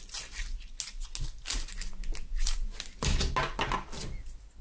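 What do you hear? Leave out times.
Glittery slime squeezed and pulled apart in the hands, giving a dense run of small crackles and tearing sounds: the slime tears instead of stretching.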